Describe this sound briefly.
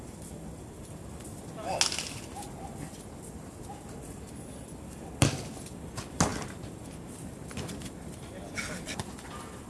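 A football being kicked on the pitch.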